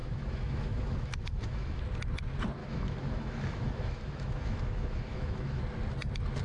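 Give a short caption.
Wind noise on a bike-mounted GoPro's microphone while cycling, with a steady low rumble and a few sharp clicks scattered through.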